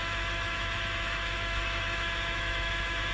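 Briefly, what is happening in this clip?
Kubota B7610 compact tractor's diesel engine running steadily with a whine of gears, heard from inside its cab as it drives through snow.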